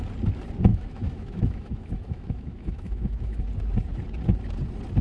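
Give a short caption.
A man chewing a big bite of chicken burrito close to the microphone.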